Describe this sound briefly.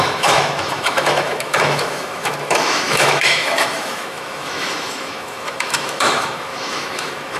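Irregular plastic clicks, snaps and knocks, with light scraping and rattling, as a 3.5-inch hard drive in its blue plastic carrier is unclipped and lifted out of a desktop computer's metal case.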